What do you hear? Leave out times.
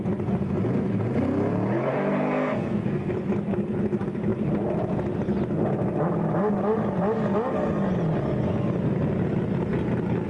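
Drag-racing car's engine revving hard through a tyre-smoking burnout.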